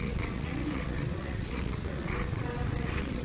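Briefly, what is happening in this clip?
Cat purring, faint and steady, with faint scattered rustles.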